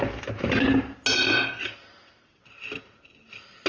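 Glass drip-coffee carafe being pulled from a coffee maker and handled: a clatter of knocks and clinks, then one ringing glass clink about a second in, followed by a few lighter knocks.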